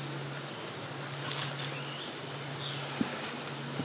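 Steady high-pitched insect chorus, with a faint tap about three seconds in.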